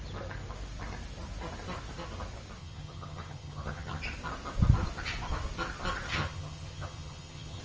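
Poultry calling faintly in many short, scattered calls, busiest from about four to seven seconds in, with a single low thump near five seconds.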